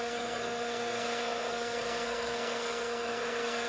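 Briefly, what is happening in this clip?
Radio-controlled scale Eurocopter EC-120B model helicopter flying, its engine and rotors running at a steady pitch.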